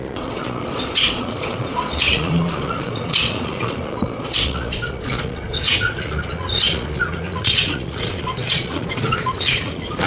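Mechanism of a hand-cranked wooden automaton clicking and clacking as it turns, about one to two clicks a second, over a faint low rumble.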